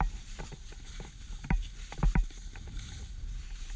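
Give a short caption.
Skis sliding and scraping over snow on a downhill run, with scattered clicks and clatter and a steady wind rumble on the microphone.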